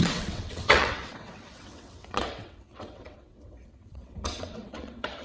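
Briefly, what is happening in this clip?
Irregular knocks, taps and rustles on a laminate floor as a Persian cat scrambles about at play with a small plastic bottle.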